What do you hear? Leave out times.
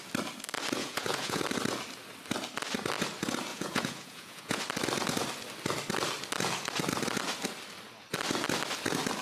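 Miracle Fireworks Minigun Blaster, a 200-shot roman candle barrage, firing in rapid succession: a dense stream of pops with a few brief lulls.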